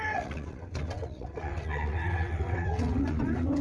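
Chickens clucking and calling in a wooden coop, with a rooster's crow ending about half a second in. A few sharp knocks from the coop's wooden door being handled.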